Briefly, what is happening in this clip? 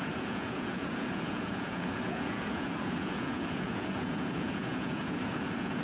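Boeing 787 cabin noise during the landing rollout: a steady, loud rumble of the engines, air and wheels on the runway.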